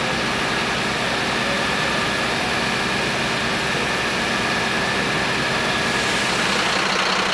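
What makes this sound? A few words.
fire engine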